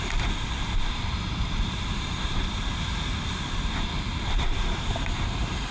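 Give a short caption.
Steady rush of a whitewater cascade tumbling over rock, with wind rumbling on the microphone.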